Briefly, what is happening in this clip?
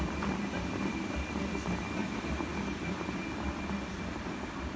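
Bellagio fountain jets spraying and their water crashing down onto the lake, making a steady rush of water.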